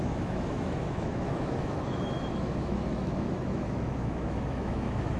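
Steady street traffic noise: a low rumble of small engines and tyres as a line of street go-karts drives past on the road.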